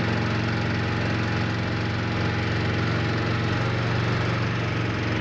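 Small boat engine running steadily, a constant even drone.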